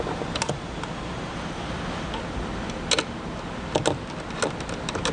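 Scattered light clicks and taps of a nut driver and metal parts as the nuts holding a relay board are worked loose inside a metal relay box. A couple of clicks come early, then a quicker, irregular run of them from about halfway.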